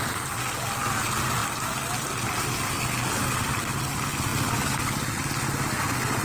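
Water from an illuminated fountain's jets splashing steadily into its basin, with a low steady hum beneath.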